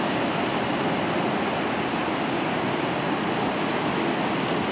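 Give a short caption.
Ocean surf at high tide: broken waves foaming and washing in over the sand and flat shore rock, a steady rushing wash that swells and eases only slightly.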